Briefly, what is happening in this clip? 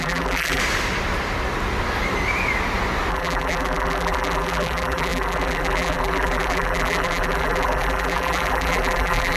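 Buses' diesel engines running and moving through a busy bus terminal as a steady low rumble.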